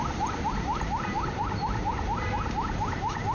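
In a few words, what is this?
car alarm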